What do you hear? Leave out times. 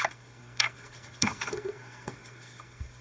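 Scattered taps, clicks and scratches of a pencil knocking and scraping against a wooden desk and its metal rail while a cat swipes at it.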